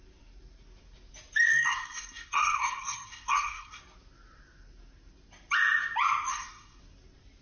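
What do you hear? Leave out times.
Small white spitz-type dog barking: short, high-pitched barks in three bursts of two or three.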